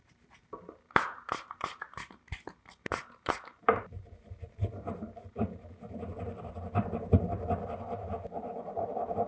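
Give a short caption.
Stiff paintbrush bristles scrubbing dust off an old drill's motor parts.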